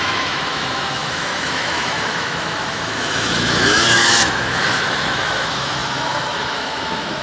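A motor vehicle passing along the street over a steady town background. It swells about halfway through, its pitch rising and then falling, and cuts off suddenly.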